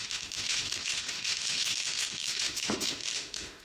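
A paper slip crinkling and rustling between fingers: a quick, irregular run of small crackles, with one soft knock about three seconds in.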